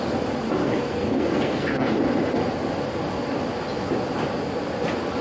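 Microphone stand being shifted and adjusted on a stage: a few faint knocks and handling sounds over low room noise.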